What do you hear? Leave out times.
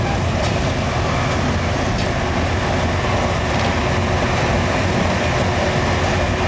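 Steady low rumble of a passenger rail coach running at speed, heard from inside the car: wheels on rail and running noise of an Amtrak Amfleet I coach.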